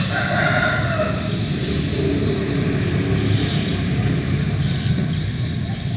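Ambient background noise: a steady low rumble, with a distant pitched call lasting about a second and a half near the start.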